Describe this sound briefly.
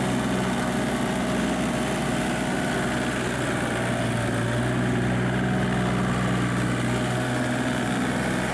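Small Kubota compact tractor's diesel engine running steadily, with slight rises and falls in pitch, as it works an implement through deep paddy mud.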